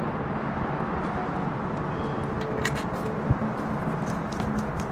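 Wooden chopsticks stirring a dumpling filling of chopped chives, egg and shrimp in a stainless steel bowl, with light clicks against the bowl that come thicker from about three seconds in, over a steady background noise.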